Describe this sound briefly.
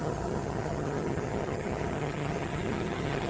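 Sea surf breaking and washing up a sandy beach: a continuous rush of water with a steady low rumble underneath.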